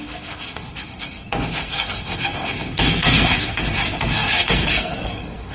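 Chalk scraping on a chalkboard as words are written: a run of short scratchy strokes starting about one and a half seconds in, a few of them louder.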